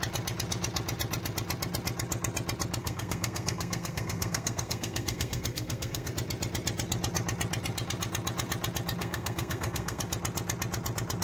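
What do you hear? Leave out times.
Fishing boat's engine running steadily at an even speed, as the boat is under way trolling.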